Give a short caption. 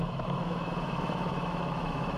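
BMW HP2 Sport's air/oil-cooled boxer twin running at low, fairly steady revs as the bike rolls slowly off the track, through the pit lane and into the paddock, heard close up from the bike-mounted camera.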